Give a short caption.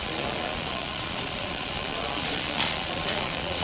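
Steady background hiss.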